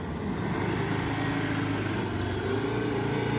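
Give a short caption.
Ford Endeavour SUV's diesel engine pulling under load as it works through a deep dip on an off-road trail.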